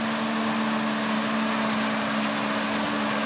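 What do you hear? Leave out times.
Claas Jaguar 970 self-propelled forage harvester chopping maize, running alongside a Fendt 939 Vario tractor hauling the trailer: a loud, steady machinery noise with a droning hum.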